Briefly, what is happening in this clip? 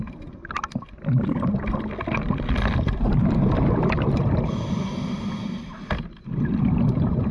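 Scuba diver breathing through a regulator underwater.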